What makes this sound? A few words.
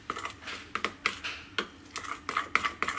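stirring utensil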